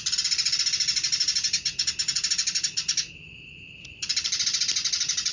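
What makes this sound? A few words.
sparrow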